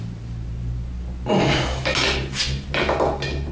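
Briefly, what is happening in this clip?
Bursts of metallic clinks and clanks with a short ringing note, from a steel wrench working a stuck bolt on the cast-iron carriage of a 1950 LeBlond lathe, to break it loose.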